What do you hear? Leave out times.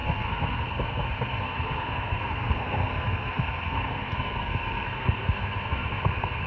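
A microphone going under pond water.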